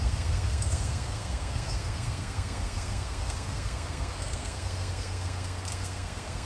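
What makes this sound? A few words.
wind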